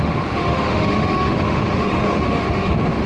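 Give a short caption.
Wind rushing over the microphone while riding a Kymco Carry 125cc scooter, its engine running steadily under the wind noise with a thin steady whine.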